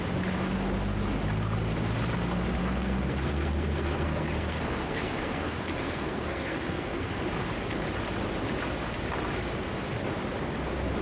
Fuxing Rd., 福興村 - Waterwheel
Waterwheel, Streams of sound, Hot weather
Zoom H2n MS+XY
Hualien County, Taiwan